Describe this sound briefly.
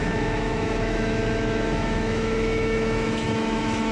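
Hydraulic cardboard baler running: its motor and hydraulic pump give a steady hum with several steady whining tones.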